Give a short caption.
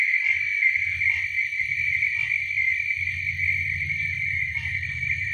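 A dense, steady chorus of crickets trilling without a break.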